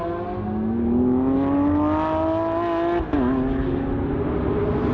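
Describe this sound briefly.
Lamborghini Aventador's V12 engine revving hard as the car accelerates on a race track. The pitch climbs steadily.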